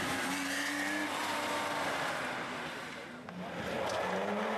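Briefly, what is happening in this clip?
Classic rally cars at full effort on a tarmac stage.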